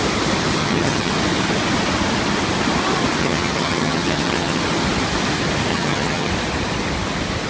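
Steady rush of water pouring over the wide rock ledge of Montenegro's Niagara waterfall on the Cijevna river.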